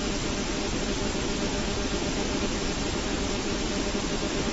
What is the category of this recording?
Soundscapes > Nature